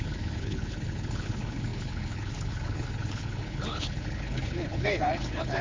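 Steady low hum of an idling engine, with faint voices talking.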